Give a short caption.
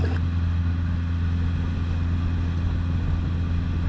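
Underwater rushing and crackling, with swells of bubbling noise.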